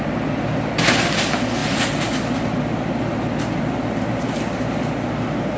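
Steady hum of a window air conditioner, with a brief rustle about a second in and a few faint ticks as a cat plays with toys.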